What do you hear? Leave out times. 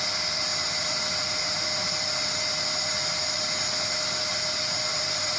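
Canister vacuum cleaner motor running steadily, a constant high whine over rushing air, with its exhaust vent partly covered by a sheep's mouth.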